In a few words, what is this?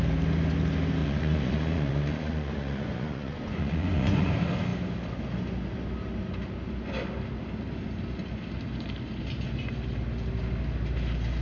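machinery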